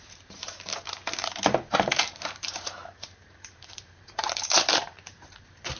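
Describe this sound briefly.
Thin clear plastic bag crinkling in irregular bursts as the wireless router wrapped in it is handled.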